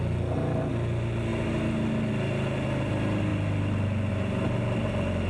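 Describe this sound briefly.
Turbocharged Harley-Davidson V-Rod's 1250 cc Revolution V-twin running hard on a dyno, its revs rising and falling as road speed changes.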